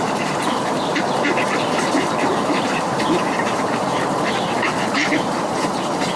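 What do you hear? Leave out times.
A flock of mallards feeding frantically on scattered seed: a faint, constant patter of quick bill pecks and taps, with scattered soft quacks among them.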